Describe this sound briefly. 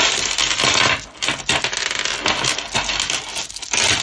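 Beads and metal chains clinking and rattling as a hand rummages through a pile of broken jewellery, a dense irregular clatter; a strand of round glass beads clicks together as it is lifted out.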